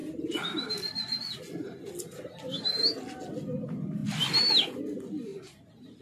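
Pigeons cooing from a rooftop loft, with three short, high whistles that rise and fall, about half a second, two and a half and four and a half seconds in.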